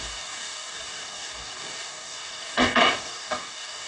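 Food sizzling faintly in a wok, broken about three seconds in by two sharp knocks of kitchenware in quick succession and a lighter one just after.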